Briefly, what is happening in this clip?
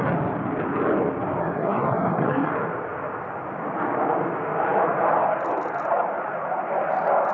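Twin-engine F/A-18C Hornet fighter jet manoeuvring overhead: loud, rough jet-engine noise that swells and fades.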